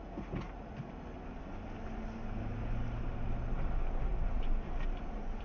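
Pickup truck driving along a dirt and gravel track, heard from inside the cab: a steady low engine and tyre rumble that swells and grows louder about halfway through, with a few light knocks.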